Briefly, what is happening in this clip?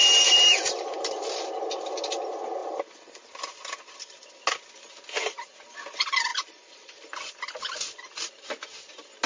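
A small electric motor runs with a steady high whine over a hiss.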